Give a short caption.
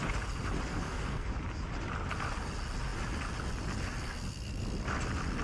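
Canyon Strive mountain bike riding down a dirt bike-park trail: wind rushing over the helmet or bike-mounted microphone, with tyre rumble and frequent short rattles and knocks as the bike goes over bumps.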